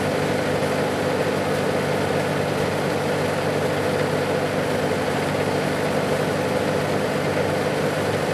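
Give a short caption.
Diesel engine idling steadily and evenly, with no change in speed.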